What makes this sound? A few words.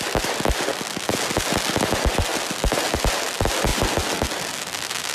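fireworks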